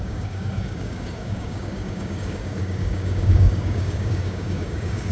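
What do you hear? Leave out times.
A freight train of hopper cars rolling past.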